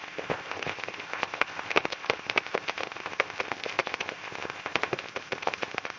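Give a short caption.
Heavy cyclone rain falling, a dense, steady patter of drop hits.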